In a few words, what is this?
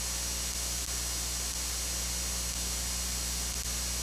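recording noise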